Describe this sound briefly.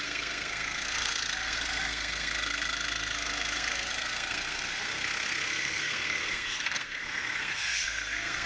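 Go-kart's motor running steadily as the kart laps the track.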